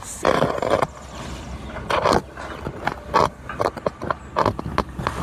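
Handling noise on a phone: fingers rubbing and knocking against the phone's body and microphone in irregular bursts of scraping noise.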